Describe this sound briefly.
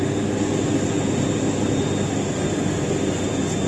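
Water taxi's engine running steadily under way, a constant low drone mixed with the rush of water and air past the boat.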